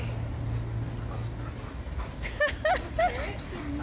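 Dogs at play: a quick cluster of short, high yips and whines a little past halfway, followed by a lower drawn-out whine.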